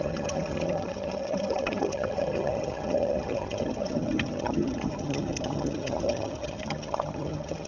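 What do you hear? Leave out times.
Underwater sound of a scuba dive, heard through a camera housing.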